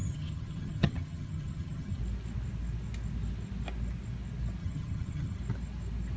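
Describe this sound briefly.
A few sharp clacks of skates landing hops on a concrete driveway.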